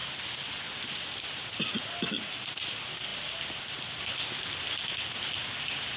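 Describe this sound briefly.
Heavy rain falling steadily onto standing floodwater and wet ground: an even hiss dotted with many close drop ticks.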